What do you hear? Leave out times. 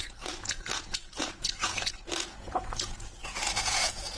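Close-up crunching of a slab of frozen flavoured ice being bitten and chewed: a dense, continuous run of sharp cracks and crunches.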